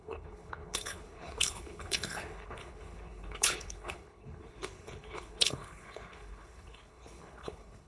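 Close-up chewing of a mouthful of ivasi herring: wet mouth smacks and soft squelching, broken by a few short sharp clicks, the loudest a little past the middle.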